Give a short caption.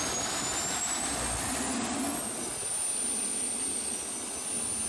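International Harvester HT-340 tractor's small gas turbine spooling up.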